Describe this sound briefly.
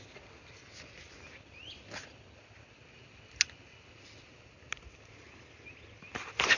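Lakeside outdoor ambience: a faint steady high-pitched hum with short rising bird chirps.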